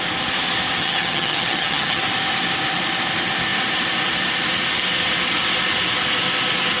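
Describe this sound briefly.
Intercity diesel coach engine running steadily as the bus pulls away from its bay, with a constant hum.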